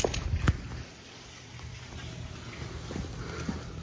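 A few light clicks in the first second as a car's driver door swings open on its hinges and check strap, then only faint background.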